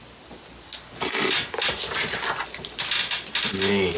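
Plastic packaging crinkling and crackling as it is handled, starting about a second in and going on in irregular bursts.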